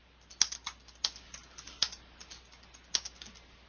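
Typing on a computer keyboard: a faint, irregular run of sharp key clicks.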